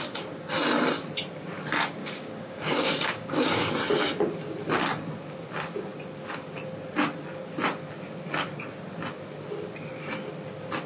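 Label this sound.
slurping noodles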